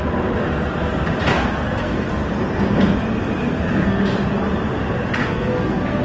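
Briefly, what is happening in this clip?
Shopping-mall ambience: a steady rumble and hiss of a large indoor space, with a few short sharp clicks scattered through.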